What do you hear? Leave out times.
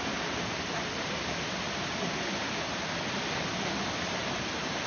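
Steady, even rush of falling water from Trafalgar Falls' waterfalls.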